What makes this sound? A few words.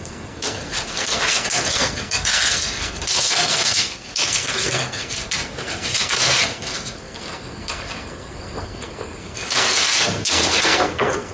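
clatter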